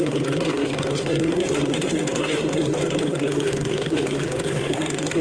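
Portable fire pump's engine idling steadily at a constant pitch, with short clicks and clatter from hoses and couplings being handled around it.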